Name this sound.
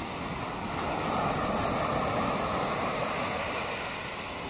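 sea waves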